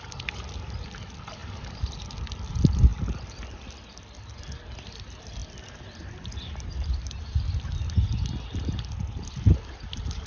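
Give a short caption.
River water sloshing and trickling around a person wading knee-deep with a wet cast net.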